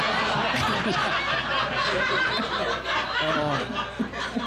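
Comedy club audience laughing and chuckling at a punchline, loudest at the start and dying down toward the end.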